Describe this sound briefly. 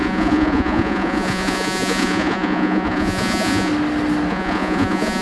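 Loud, steady machinery noise of a tanker's cargo pump room running, a constant hum with two steady low tones.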